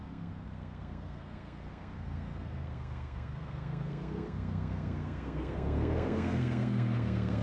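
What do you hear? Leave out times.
Street traffic rumble.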